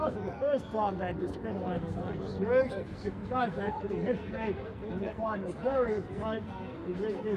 neoscenes: speakers corner, Botanic Garden
Sydney NSW, Australia